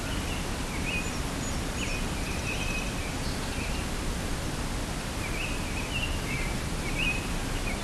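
Small birds chirping in short scattered calls over a steady low rumble of noise from the tiny keychain camera's microphone.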